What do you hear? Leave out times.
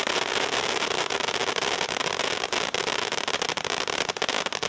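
Maxsem GP-262 Beautiful Fountain, a ground pyrotechnic fountain, spraying sparks with a loud hiss.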